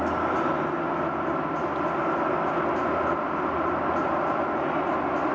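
Lisbon Metro ML99 train approaching through the tunnel into the station: a steady rumble of wheels on rails with a steady high whine over it.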